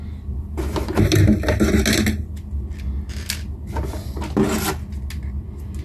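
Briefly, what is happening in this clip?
Toy trains clattering: scattered clicks and knocks, a few heavier ones among them.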